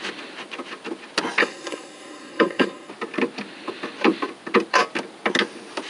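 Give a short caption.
Channel-lock pliers working a hose clamp onto the lower radiator hose: irregular sharp metal clicks and taps, a few louder knocks among them.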